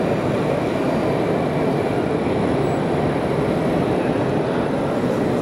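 Steady, dense background din of a busy exhibition hall: a wash of crowd murmur and machine noise with no single sound standing out.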